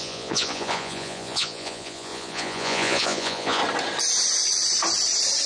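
Kitchen towel paper converting line (embosser and rewinder) running, with irregular sharp clicks and knocks from the machinery. About three and a half seconds in, a loud steady hiss sets in and carries on.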